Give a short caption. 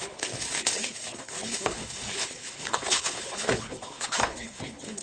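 Cardboard trading-card hobby boxes being handled and opened by hand: a string of short knocks and thunks as the boxes are moved and set down, with rustling of cardboard and wrapping as a box top is opened.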